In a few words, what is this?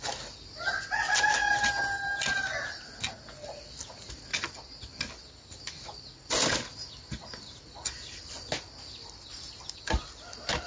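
rooster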